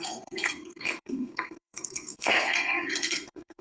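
Fingers twisting and peeling the hard shell of a boiled crawfish: faint, irregular crackles and clicks, with a louder crackle about two and a half seconds in.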